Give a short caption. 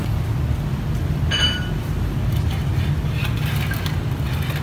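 Bonsai wire and hand tools being handled.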